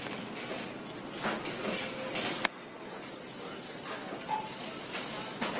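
Store background noise with faint chatter and phone handling rustle, and a sharp click about halfway through, after which it is a little quieter.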